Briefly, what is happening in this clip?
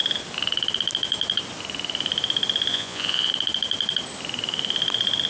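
Frogs calling in a steady chorus.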